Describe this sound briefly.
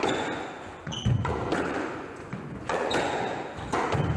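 Squash rally.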